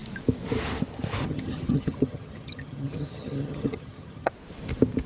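Handling noises in an inflatable boat: low knocks and rustles as an angler moves his hands and gear, with a few sharp clicks near the end.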